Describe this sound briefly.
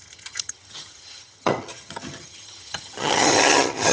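Aluminium parts of a Bialetti Moka Express stovetop coffee pot being handled and assembled: a loud stretch of rubbing and scraping.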